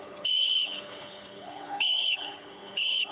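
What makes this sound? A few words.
whistle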